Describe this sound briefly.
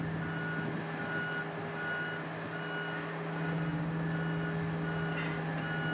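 Manitowoc crawler crane's diesel engine running steadily as the crane crawls forward carrying a heavy girder.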